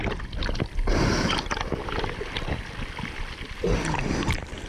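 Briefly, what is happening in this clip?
Sea water splashing and gurgling close to the microphone, with many small irregular knocks and drips.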